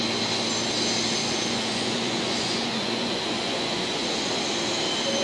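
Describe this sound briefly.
Electric commuter train, a JR West 227 series, rolling slowly toward the camera through a station: a steady rumble with a constant low hum.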